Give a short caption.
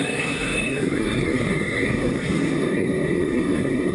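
Onboard sound of a radio-controlled model Rafale jet in flight: a heavy rush of wind over the microphone, with the thin high whine of its motor.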